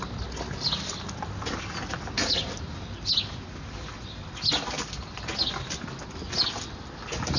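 Slow footsteps crunching on gravel, about one step a second.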